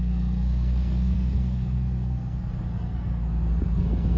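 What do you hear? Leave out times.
Heavy truck's diesel engine running steadily while pulling uphill, heard inside the cab.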